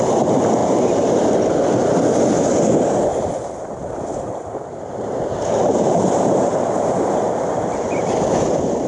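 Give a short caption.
Surf breaking on a sandy beach.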